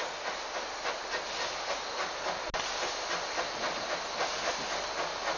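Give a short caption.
Narrow-gauge steam locomotive running past with steam hissing.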